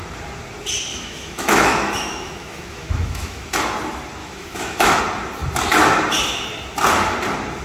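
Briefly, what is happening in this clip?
Squash rally on a glass court.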